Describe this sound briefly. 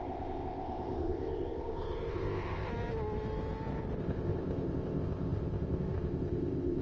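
Sport motorcycle engine heard from on board at track speed under heavy wind rush, its pitch rising and falling with the throttle.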